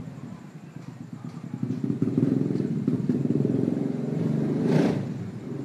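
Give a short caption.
An engine running with a low, rapid pulsing.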